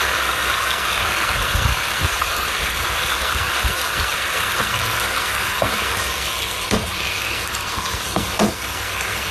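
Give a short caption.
Pork shoulder steaks sizzling steadily in a pan of their own juices with oil and butter, the water they released boiling off before they brown. A few sharp pops break through.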